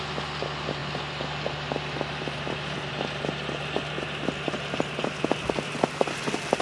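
Hoofbeats of trotting harness horses pulling sulkies on a sand track: quick rhythmic knocks, about four a second, getting louder over the last few seconds, over a steady low hum.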